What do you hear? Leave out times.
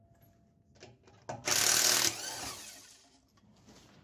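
Corded Emerson electric impact wrench hammering on a car's wheel lug nuts to loosen them.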